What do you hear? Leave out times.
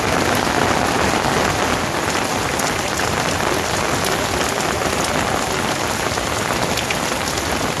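Rain falling.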